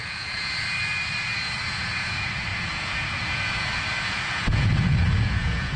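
Shockwave jet truck's jet engines running with a steady high whine that grows slowly louder. About four and a half seconds in, a sudden deep, loud blast comes with a burst of flame and lasts over a second. A short sharp bang follows just before the end.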